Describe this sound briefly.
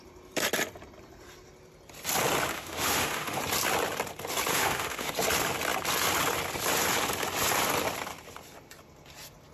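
Hard small objects clattering and rattling as they are rummaged through by hand.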